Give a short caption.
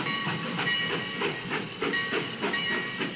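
Steam locomotive working.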